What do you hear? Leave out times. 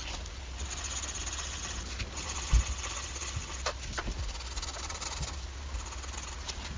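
Pencil drawing on paper held on a clipboard: soft scratching and rubbing strokes over a low steady hum.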